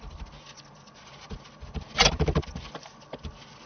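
A hand patting and pressing dry spice rub onto raw pork steaks on a wooden cutting board: faint soft thumps, with a quick run of slaps and taps about two seconds in.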